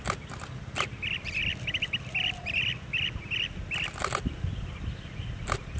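Blue-tailed bee-eaters calling: a run of short, quick chirps lasting about two seconds, starting about one and a half seconds in. A few sharp clicks and a steady low rumble sit underneath.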